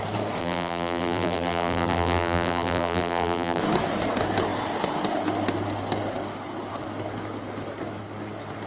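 Gauge 3 garden-railway train, a GWR pannier tank locomotive hauling an auto coach, rumbling along the track; it grows louder as it passes and fades as it runs away into a tunnel.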